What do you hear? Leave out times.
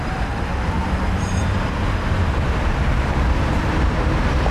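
Steady rumble and hiss of city traffic.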